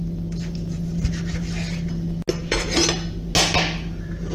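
A knife tapping lightly on a plastic cutting board, then, from about two and a half seconds in, a knife scraping diced raw chicken off the plastic board into a ceramic bowl in several clattering strokes, loudest about three and a half seconds in.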